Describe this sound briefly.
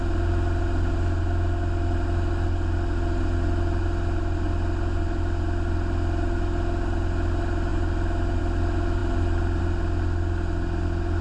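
Engine and propeller of a light single-engine piston aircraft, a steady, unchanging drone heard from inside the cockpit.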